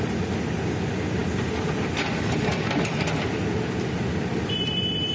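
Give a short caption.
Manitou backhoe loader's diesel engine running steadily as the backhoe arm moves, with scattered sharp knocks.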